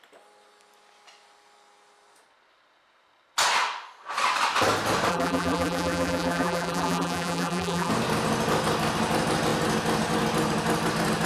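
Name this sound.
motorcycle engine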